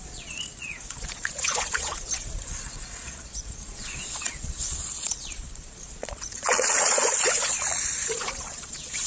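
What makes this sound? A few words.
fish splashing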